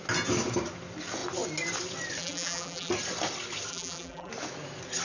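A spatula stirring and scraping thick, wet rice around a kadai. There is a loud scrape just after the start, then repeated scraping strokes. The rice is cooking in oil with a little water still left in it.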